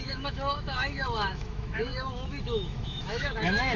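Men's voices speaking back and forth over a steady low rumble of street traffic.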